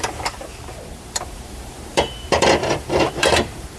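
Scattered light clicks and clinks of small hardware being fitted by hand onto the rear strut tower mount of a BMW E36 M3, with a busier run of clicks in the second half and a brief ring of metal among them.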